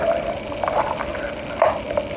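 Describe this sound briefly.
Scattered light clicks and clinks of a glass-and-metal tea plunger (French press) and its lid being handled.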